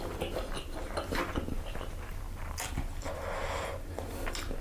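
A person chewing and biting into spicy duck curry close to the microphone, with many short mouth clicks throughout.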